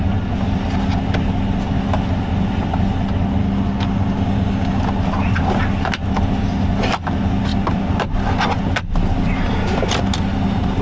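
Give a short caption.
Steady low hum inside a Chevrolet pickup cab, with scattered sharp clicks and knocks as plastic dash and steering-column trim is handled and snapped back together.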